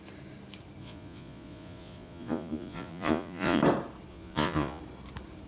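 A metal butter knife being handled and wiped down: a few short knocks and rubbing scrapes in the second half, the loudest about four seconds in.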